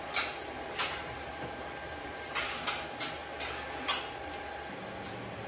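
A steady machine hum with a faint held tone, under about a dozen sharp, irregular clicks and taps from hands working at a drywall ceiling while a bowl is taped up to it.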